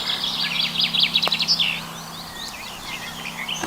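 Birds chirping and singing in the background, busiest in the first couple of seconds, over a faint steady low hum.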